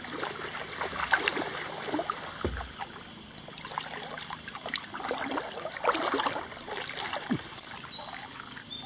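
Paddle strokes from a small paddled boat: water splashing and dripping in uneven clusters of small splashes.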